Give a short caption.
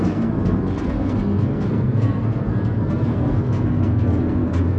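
Roller coaster train rolling along its steel track.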